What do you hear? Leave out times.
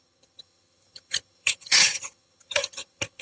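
Clicks, taps and a brief scraping rustle of a clear plastic puzzle box being opened by hand.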